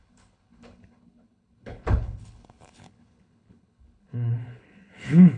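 A bathroom door pushed shut with a single thump about two seconds in. Near the end, a short low hum and a brief vocal sound.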